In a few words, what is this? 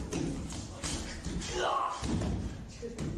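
bodies on mat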